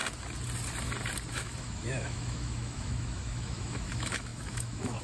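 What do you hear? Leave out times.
A steady low hum runs throughout, with scattered small clicks and rustles from hands handling something close by.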